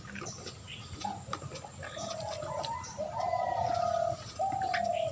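A dove cooing: several soft, level, hooting calls in the second half, the longest about a second.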